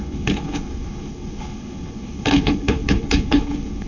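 Light, sharp taps or clicks: a single one about half a second in, then a quick run of about six over roughly a second, a little past halfway.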